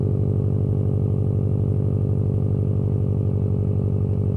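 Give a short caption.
2012 Subaru WRX STI's turbocharged 2.5-litre flat-four, on a freshly built Type RA shortblock, cold-starting.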